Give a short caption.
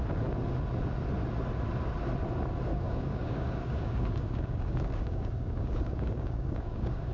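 Heavy, steady wind buffeting on the camera microphone, caused by the air rushing past on a fast downhill bicycle ride, with a constant low rumble.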